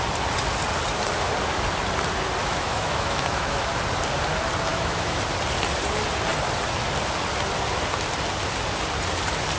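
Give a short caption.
Rain falling steadily: an even hiss of drops.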